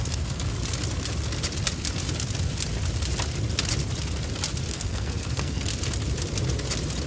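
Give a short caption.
Burning wood fire: a steady low rumble of the blaze with frequent sharp crackles and spitting from the burning wood.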